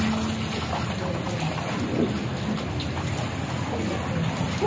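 Steady patter and hiss of water falling and splashing on wet concrete ground.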